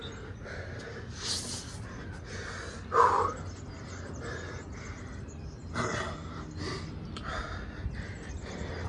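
A man breathing hard, winded from a high-intensity bodyweight circuit: a series of loud, airy exhales and gasps a second or more apart, the loudest about three seconds in.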